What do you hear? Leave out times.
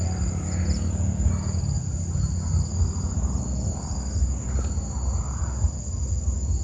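Evening insect chorus: a steady, unbroken high-pitched trill over a low rumble, with a few sharp clicks.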